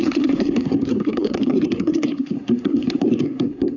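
A hand scraping and scooping out the inside of a hollowed pumpkin: a fast, rough run of scrapes that eases off near the end.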